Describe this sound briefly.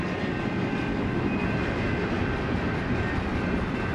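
Intermodal freight train cars rolling past steadily, wheels clattering over the rails, with a faint high ringing held over the rumble.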